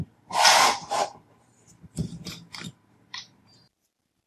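Plastic bottles and containers being handled by gloved hands: a short rustling scrape about half a second in, then a few light clicks and knocks.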